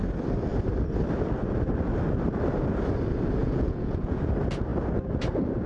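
Wind buffeting the microphone of a moving motorcycle, over a steady rumble of the ride. A few short sharp ticks in the last second and a half.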